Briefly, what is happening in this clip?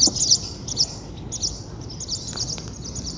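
Birds chirping outdoors.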